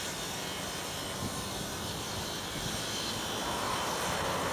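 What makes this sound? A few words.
engine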